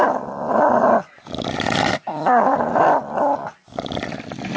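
A dog vocalising in four drawn-out bouts of about a second each, its pitch sliding up and down, with short breaks between them.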